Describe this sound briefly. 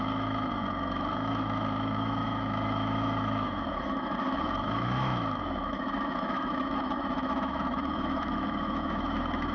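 ATV engine running continuously while riding a dirt trail.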